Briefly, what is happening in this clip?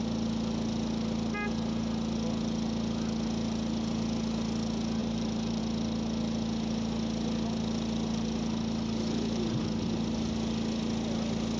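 An engine running steadily at an even speed, a constant low hum that does not change.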